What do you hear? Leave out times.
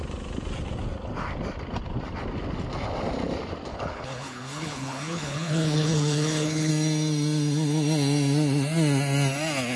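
Two-stroke dirt bike engine, a 2020 Beta 200RR, running on a steep loose climb, heard up close as a rough noisy mix.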